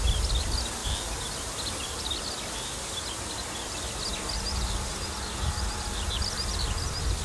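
Wind buffeting the microphone in an irregular low rumble, with small birds chirping in many short calls throughout.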